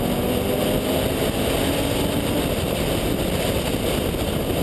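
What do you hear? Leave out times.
Single-turbo Mazda RX-7's two-rotor rotary engine under power on a race track.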